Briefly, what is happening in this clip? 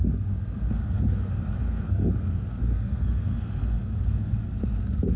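Gusty hurricane squall wind buffeting the microphone: a steady deep rumble with frequent low thumps.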